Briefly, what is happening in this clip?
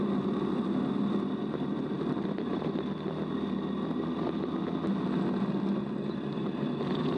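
Dune buggy engine running steadily, heard from on board, its pitch shifting up or down in steps a few times.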